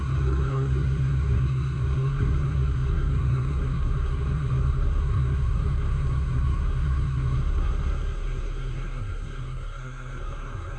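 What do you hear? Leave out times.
Milling machine running.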